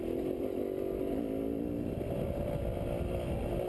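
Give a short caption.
Dirt bike engine under way on a trail.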